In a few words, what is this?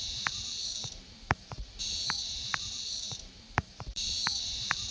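insect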